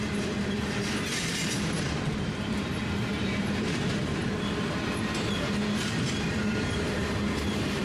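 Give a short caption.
Double-stack intermodal well cars rolling past at speed: a steady loud rumble of steel wheels on rail.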